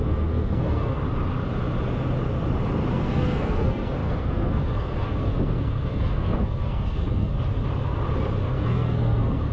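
Motorcycle engine running steadily, with wind and road noise on the microphone.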